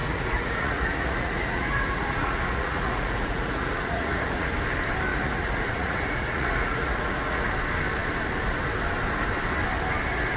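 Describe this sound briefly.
Steady background noise of an ice hockey rink during play, with faint voices from the stands mixed into it.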